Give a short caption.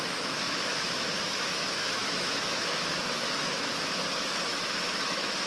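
Steady, even hiss of room noise.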